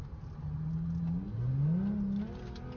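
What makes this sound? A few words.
car engine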